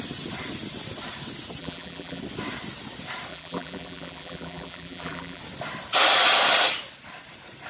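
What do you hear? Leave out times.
Soviet class L steam locomotive L-5289 standing and hissing steam over a low rumble with scattered knocks.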